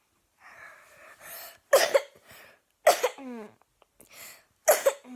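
A person coughing loudly three times, the last two coughs each trailing into a short groan that falls in pitch.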